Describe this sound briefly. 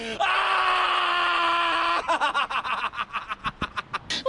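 A man screaming at full force: two long, hoarse screams.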